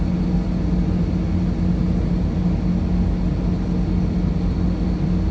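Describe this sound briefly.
Scania K230UB bus engine running steadily, heard from inside the passenger saloon: an even, low drone that holds the same pitch throughout, over a rumble of the bus body.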